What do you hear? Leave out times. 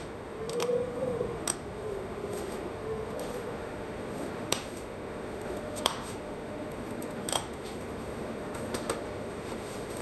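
Flintknapping a Helgoland flint dagger: sharp, glassy clicks of flakes coming off the flint, some with a brief ring.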